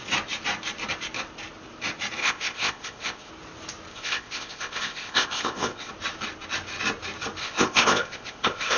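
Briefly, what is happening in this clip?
X-Acto knife blade scraping and cutting through the soft refractory body of a microwave kiln, in many quick, irregular scraping strokes.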